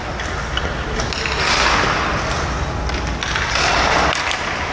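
Ice hockey practice sounds: several sharp cracks of sticks striking pucks and pucks hitting the boards, over the scrape and hiss of skates on the ice.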